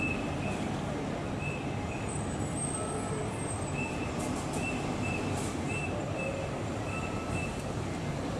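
Diesel route buses running and manoeuvring: a steady low engine rumble, with short high double beeps repeating every second or so.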